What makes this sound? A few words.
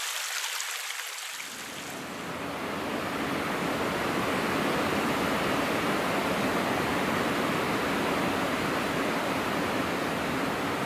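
stream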